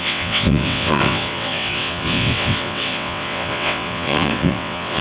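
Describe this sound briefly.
Aerosol spray-paint can being sprayed onto a welded steel hitch in short bursts, with scattered clicks and knocks from handling the can and the metal.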